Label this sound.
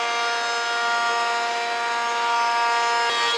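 router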